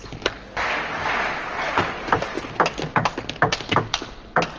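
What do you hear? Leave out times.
Table tennis rallies: the celluloid ball clicking quickly back and forth off the bats and the table. Two stretches of audience applause fill the gaps between rallies.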